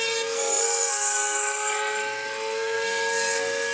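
Table-mounted router with a dovetail bit running at speed, a steady high whine whose pitch shifts slightly as it cuts a dovetail groove in the maple fence pieces.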